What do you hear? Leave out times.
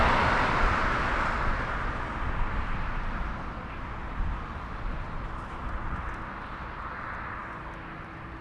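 Jet engine noise of a Boeing 777 freighter with GE90 turbofans on final approach and landing.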